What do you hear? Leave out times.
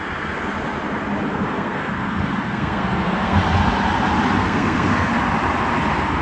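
Road traffic going by on the street.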